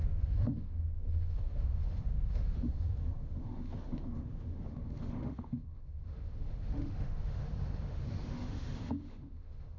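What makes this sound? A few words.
wind noise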